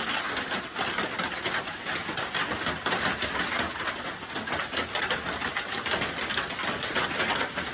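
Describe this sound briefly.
Heavy rain and hail pelting down in a dense, steady patter of many small impacts.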